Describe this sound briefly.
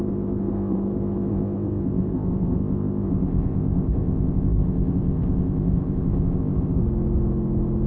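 2007 Honda VFR800A Interceptor's V4 engine and exhaust under way, holding a steady note.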